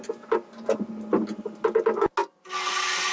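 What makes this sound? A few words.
milling machine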